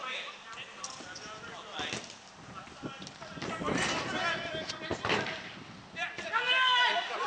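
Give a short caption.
A football being kicked on a five-a-side pitch.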